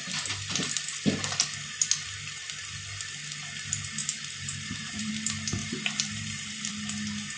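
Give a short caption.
A metal spoon scraping and tapping against a coated wok while stirring chopped garlic frying in oil, over a faint steady sizzle.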